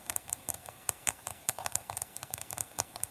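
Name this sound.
nail tapping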